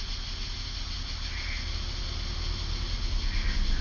Birds singing, Cicadas cry, in the woods
Yuchi Township, 華龍巷43號, 26 April 2016